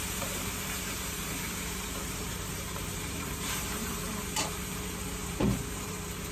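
Onion and turmeric masala sizzling steadily in a pan on a gas stove. A faint click about four and a half seconds in, then a loud knock a second later.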